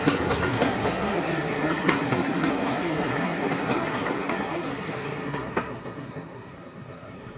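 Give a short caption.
Class 31 diesel-electric locomotive hauling a passenger train past: its English Electric diesel engine grows louder on the approach.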